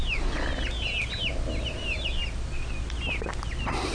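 A songbird singing: a quick run of short, downward-slurred chirps repeating throughout, with two faint clicks a little after three seconds in.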